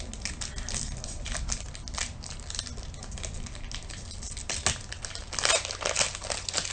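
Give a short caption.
Clear plastic wrapping being crinkled and torn open by hand to get at a set of football trading cards.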